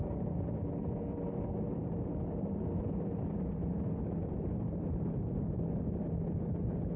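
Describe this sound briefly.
Steady wind and road noise of a Honda Goldwing GL1800 at highway speed, heard from the rider's seat, with the flat-six engine's even drone underneath.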